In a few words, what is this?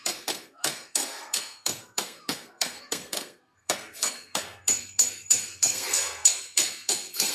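hammer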